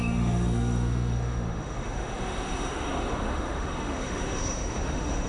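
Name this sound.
street noise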